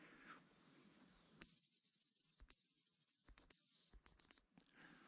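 Hazel grouse decoy whistle blown close by, giving the male's call: a long, very high thin whistle, a second shorter one, a note that dips and rises, then a few quick broken notes.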